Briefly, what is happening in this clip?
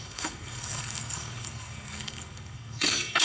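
Clear plastic packaging rustling as a wrapped football shirt is handled on a glass-topped table.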